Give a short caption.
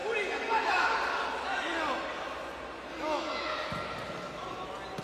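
Players and spectators shouting across a large, echoing sports hall, with the occasional thud of a futsal ball being kicked and bouncing on the concrete court.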